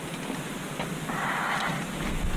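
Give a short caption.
A mountain bike moving slowly over logs and mud.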